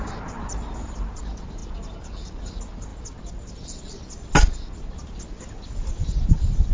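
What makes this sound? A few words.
air rifle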